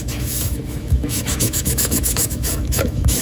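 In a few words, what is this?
drawing on paper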